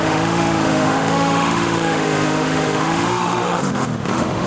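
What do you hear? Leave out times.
ATV engine running under load and revving as it churns through mud, its pitch wavering up and down.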